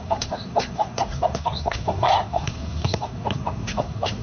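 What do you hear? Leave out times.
Stone pestle pounding chillies and garlic in a heavy stone mortar.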